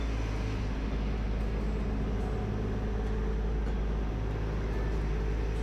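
A vehicle engine running steadily, a loud low drone.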